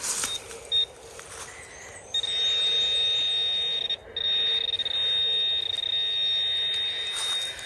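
Handheld metal-detecting pinpointer probing the loose soil of a freshly dug hole: a short high beep about half a second in, then a steady high-pitched tone from about two seconds in until near the end, broken once for a moment, as the probe sits over a metal target.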